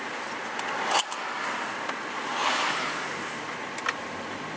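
Steady road and wind noise inside a car towing a caravan, swelling as oncoming cars whoosh past at the start and again about two and a half seconds in. A sharp click comes about a second in, and a smaller one near the end.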